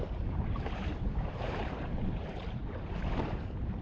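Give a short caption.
Wind buffeting the microphone.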